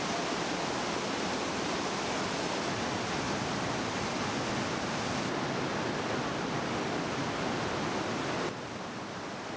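Waterfall rushing with a dense, steady roar, which drops a little in level about eight and a half seconds in.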